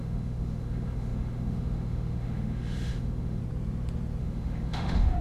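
Domestic cat purring steadily as a low, continuous rumble while being stroked, with a brief louder sound about five seconds in.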